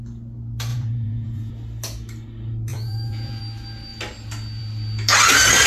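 Triumph Bobber 1200 parallel-twin turned over on its electric starter with the spark plugs out. The cranking starts suddenly about five seconds in and runs fast and even, with no firing. It is done to pump oil through the newly fitted turbocharger oil feed and check that it drains. A thin high whine and a few light clicks come a couple of seconds before.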